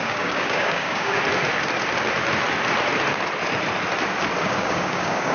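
Live-steam model locomotive running, giving a steady hissing, crackling rush of steam that falls away sharply near the end.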